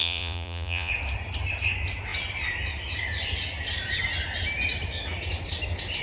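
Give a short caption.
Several wild songbirds singing and chirping continuously in an overlapping chorus, faint, over a low steady rumble.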